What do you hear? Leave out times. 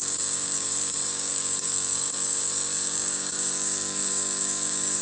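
Small homemade vertical model steam engine running at high speed: a steady, even buzz that sounds like a little electric motor going fast.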